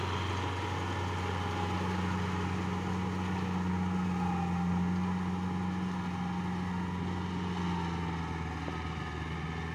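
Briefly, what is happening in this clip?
Compact diesel tractor engine running steadily as it tills a wet rice field.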